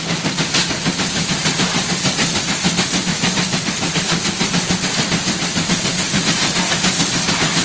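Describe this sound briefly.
Steam-hauled train running steadily, hauled by the 52-class freight steam locomotive 52 7596: a continuous rumble and hiss.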